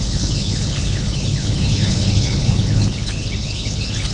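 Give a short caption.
Outdoor ambience: faint bird chirps over a steady low rumble.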